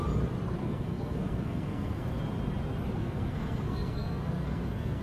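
Steady street traffic noise, a low rumble of passing vehicles with no distinct events.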